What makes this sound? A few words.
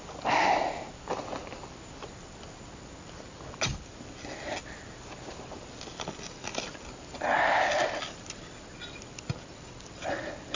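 breathing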